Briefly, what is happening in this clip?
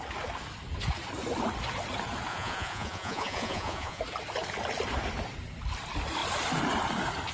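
Small waves lapping on a sandy shore in soft, irregular washes, with a low wind rumble on the microphone underneath.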